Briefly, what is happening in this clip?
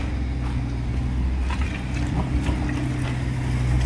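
Vehicle traffic: a steady low engine rumble that swells and eases as vehicles pass.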